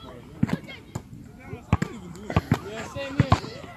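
Basketballs bouncing on an asphalt court: about eight sharp, irregularly spaced thuds, some in close pairs, with faint voices in the background.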